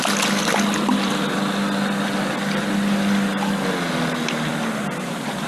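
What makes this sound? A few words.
motorboat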